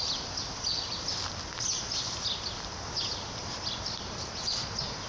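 Short high-pitched chirps from wildlife, repeating at about three a second.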